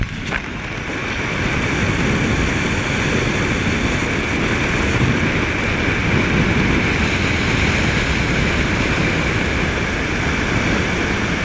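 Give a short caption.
Steady rush of wind and road noise from a Chevrolet D-Max 2.5 turbodiesel pickup driving at speed, with a faint steady high whine on top.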